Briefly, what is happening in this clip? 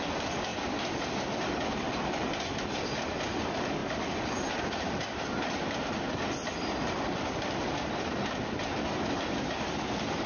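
R46 subway train arriving on an elevated line, its wheels clacking over the rail joints.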